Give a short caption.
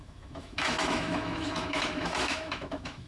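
Epson Stylus Photo P50 inkjet printer starting a photo print.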